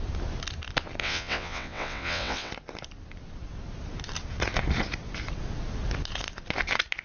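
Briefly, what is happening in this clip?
Close-up crinkling and tearing of Kinder Joy egg packaging being opened by hand: the foil seal peeled off the plastic egg half, the plastic toy capsule and toy pieces handled, and a folded paper leaflet rustling as it is unfolded. Irregular sharp crackles and rustles, with short pauses between bouts.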